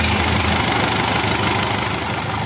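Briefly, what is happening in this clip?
Ajax Simpson diesel engine, freshly started on a test stand, idling steadily with an even pulsing beat.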